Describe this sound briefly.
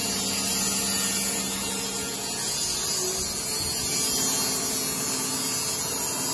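Electric band sawmill running, its drive motor and band blade giving a steady hum with a hiss over it.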